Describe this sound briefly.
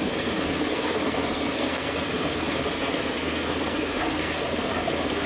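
Black Hawk helicopter hovering low overhead, its main rotor beating rapidly and steadily over the engine noise, loud throughout.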